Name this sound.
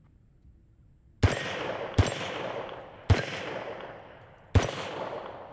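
pistol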